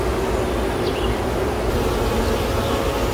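Honeybees buzzing steadily from an open hive, with a low, even hum.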